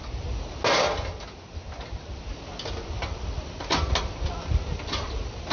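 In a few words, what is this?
camp stove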